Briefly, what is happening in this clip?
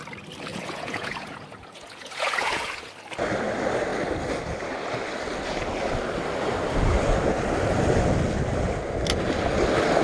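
Wind buffeting the microphone over sea surf washing against a rocky shore, swelling and easing.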